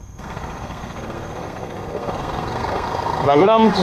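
Brief silence, then, about half a second in, an outdoor live microphone opens onto steady street noise with traffic that slowly grows louder. A man starts talking near the end.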